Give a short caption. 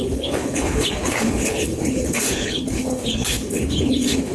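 Racing pigeons cooing over and over in low, warbling coos, with scattered sharp clicks and a few short high chirps.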